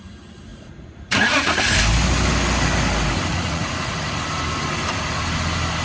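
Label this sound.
car engine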